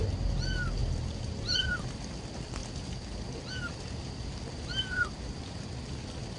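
Kitten mewing: four short, high-pitched calls about a second or two apart, over a steady hiss of rain. A brief lower call comes right at the start.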